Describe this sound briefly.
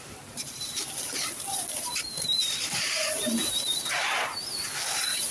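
Dry sand-cement chunks crushed and crumbled in bare hands: gritty crunching and the hiss of dry powder and grit pouring and sifting between the fingers, in a series of separate strokes.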